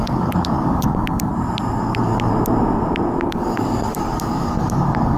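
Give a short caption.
Steady low rumbling noise with a faint low hum, cut through by many scattered sharp clicks and crackles.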